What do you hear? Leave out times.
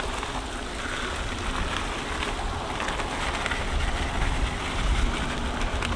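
Sweet potato slices and melting butter sizzling on a hot flat-top griddle: a steady, dense crackling hiss.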